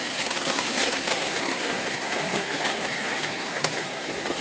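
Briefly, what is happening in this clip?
Märklin model trains running on the layout.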